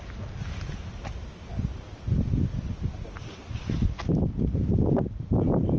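Wind buffeting the microphone in irregular low gusts, growing stronger and more frequent from about halfway through.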